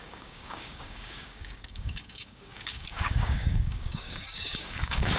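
Metal tent pegs clinking and jangling as they are picked out and handled, a few scattered clicks first, then a longer bright metallic rattle about three and a half seconds in.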